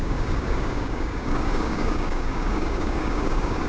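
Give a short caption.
Royal Enfield Himalayan's single-cylinder engine running steadily at road speed, with wind rushing over the microphone.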